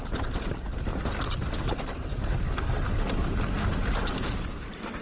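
Mountain bike riding fast down a rocky trail: wind buffets the action camera's microphone in a steady rumble, and tyres and frame rattle and knock over the rocks.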